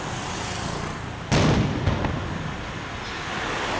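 Aerial firework shells bursting: one loud boom about one and a half seconds in, then a couple of fainter pops, over a steady rushing background noise.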